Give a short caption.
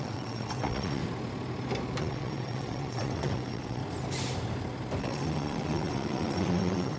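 Diesel engine of a recycling truck idling steadily at close range, with a few short sharp sounds.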